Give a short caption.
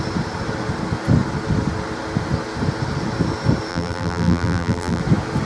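Steady fan-like whir with a low, uneven rumble and a faint steady hum.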